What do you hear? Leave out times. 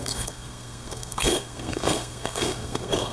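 A person crunching and chewing a crunchy snack.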